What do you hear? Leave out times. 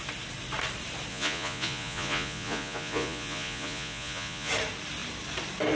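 Loop trimming tool shaving a terracotta bowl on a spinning potter's wheel: a steady scraping hiss with scattered clicks and scrapes.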